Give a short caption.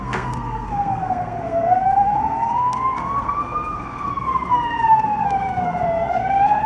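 Emergency vehicle siren wailing.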